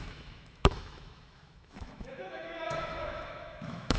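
Basketball bouncing on a hardwood gym floor as it is passed, with a sharp thud at the start and a second one under a second later. A faint drawn-out tone follows in the second half.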